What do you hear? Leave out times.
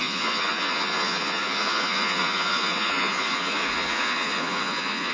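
A film soundtrack playing through laptop speakers: a steady rushing noise, thin and without bass, with no clear separate bangs.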